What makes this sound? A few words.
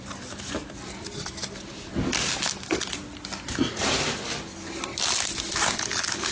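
card pack wrapper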